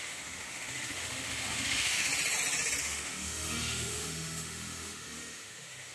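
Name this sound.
vehicle engine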